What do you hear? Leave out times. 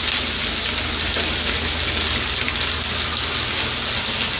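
Whole sardines sizzling steadily in hot oil in a cast-iron skillet, with fine scattered crackles.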